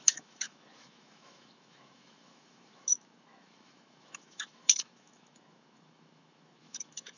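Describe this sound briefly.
Lawn sprinkler spray sweeping over the grass near the microphone.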